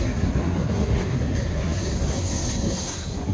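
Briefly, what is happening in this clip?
Norfolk Southern freight cars rolling past close by: a steady rumble of steel wheels on rail, with the clickety-clack of wheels over rail joints and brief high-pitched wheel squeal now and then.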